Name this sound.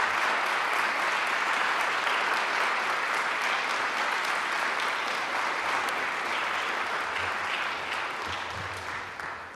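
applause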